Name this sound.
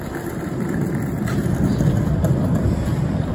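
rumble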